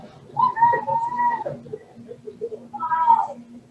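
A cat meowing twice: a longer call lasting about a second, then a shorter one near the end that drops in pitch as it ends.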